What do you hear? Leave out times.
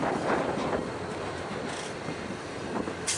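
Double-stack intermodal container cars rolling slowly past on the rails.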